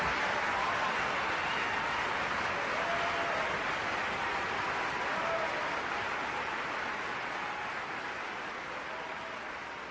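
Large audience applauding steadily, the applause fading gradually away toward the end.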